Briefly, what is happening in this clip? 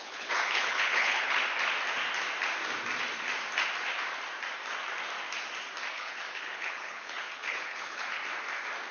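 Audience applauding.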